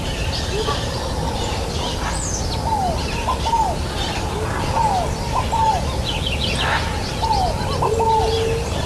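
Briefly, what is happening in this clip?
Many small songbirds calling at once: scattered short chirps, quick rattling trills and brief downward-sliding whistled notes, with a few short low hooting notes, over a steady low background rumble.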